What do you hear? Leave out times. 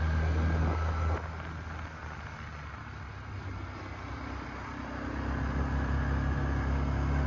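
ATV engine running at riding speed along a gravel road, heard from the quad itself, with wind and tyre noise.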